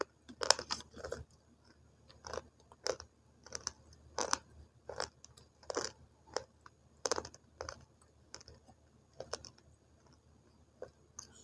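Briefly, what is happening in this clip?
Crunching and chewing of homemade multani mitti (Fuller's earth clay) sticks.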